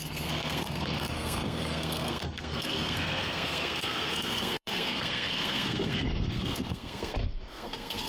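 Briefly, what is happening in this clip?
Jingling and rustling of a police officer's keys and duty gear against a body camera as he moves about and gets in and out of a Ford police SUV, with the vehicle's engine running.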